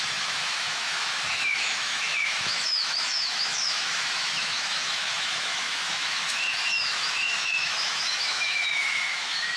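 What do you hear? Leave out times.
Outdoor ambience: a steady hiss with small birds chirping in short runs of quick falling notes, several times over.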